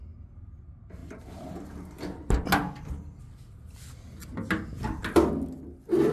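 Aluminium service-body compartment doors and latches being handled: rubbing, then several sharp clunks and clicks, the loudest about two seconds in and again near the end.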